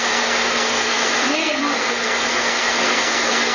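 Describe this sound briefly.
A Super 3800 ionic-and-ceramic hair dryer runs steadily on its cool setting, a constant rush of air over a steady motor hum. Its tone wavers briefly now and then.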